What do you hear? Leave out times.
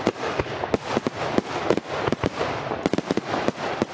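Aerial fireworks display firing a dense barrage.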